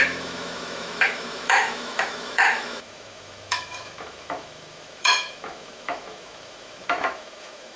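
A knife and a wooden spatula knock and clink against a ceramic baking dish as a cake is cut and a slice is levered out: about a dozen sharp, irregular taps with a few soft scrapes between them.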